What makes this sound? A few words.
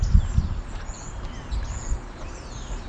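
bird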